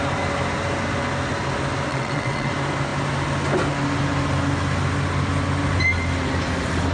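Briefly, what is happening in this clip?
Caterpillar D6R LGP crawler dozer's diesel engine running steadily, with the rattle of its steel tracks and undercarriage.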